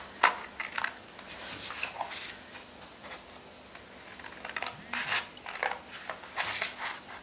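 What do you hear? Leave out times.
Scissors snipping short straight cuts into a folded sheet of paper: a series of crisp snips in several runs, with short pauses between them.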